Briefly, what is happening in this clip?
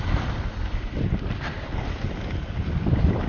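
Wind buffeting the camera's microphone in a low, uneven rumble while skis slide and scrape across chopped-up packed snow, a steady rough hiss.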